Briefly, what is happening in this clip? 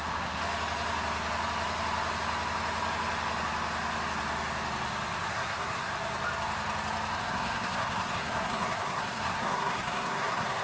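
2018 Yamaha Bolt's air-cooled 942 cc V-twin idling steadily, just after being started.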